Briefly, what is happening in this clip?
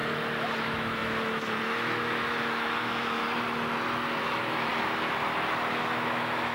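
Diesel engine of a super-standard-class pulling tractor running at full throttle under load while it drags the pulling sled, held at a steady high pitch for the whole pull.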